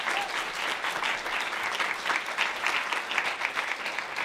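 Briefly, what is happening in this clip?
Audience applauding.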